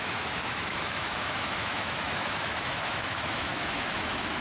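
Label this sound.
stream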